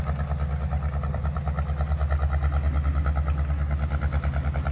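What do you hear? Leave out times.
Diesel engine of heavy earthmoving machinery running.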